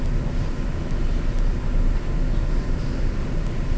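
Steady low rumble of room background noise, with a few faint ticks.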